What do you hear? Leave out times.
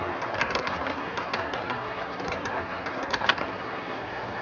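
O gauge model train's auto rack cars rolling along the track: a steady rumble with scattered clicks at the rail joints, gradually getting quieter as the cars pass.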